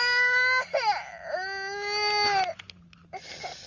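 Infant crying in two long wails, the second lower in pitch than the first, with a short wavering break between them about a second in; the crying drops away near the end.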